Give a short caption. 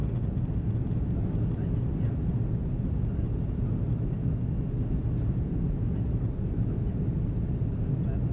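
Steady low drone of cabin noise inside an Airbus A330-343 in its climb, the engine and airflow noise of its Rolls-Royce Trent 700 engines heard through the fuselage, strongest in the low range and unchanging throughout.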